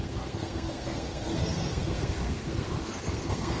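Steady low rumble of outdoor city background noise, with no distinct events.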